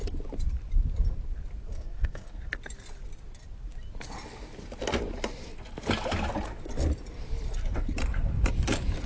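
Small clicks, clinks and crinkling from hands unhooking a crappie: a plastic bag crackling around the fish and a jig head and line being handled, in scattered irregular bursts. Low wind rumble on the microphone underneath.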